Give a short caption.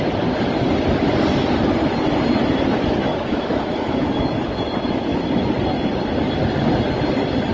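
ET2M electric multiple unit running into a station platform.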